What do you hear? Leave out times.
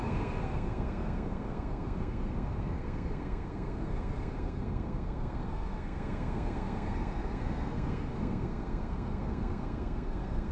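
Ducati Multistrada V4S's V4 engine running on the road under steady wind rush on the microphone.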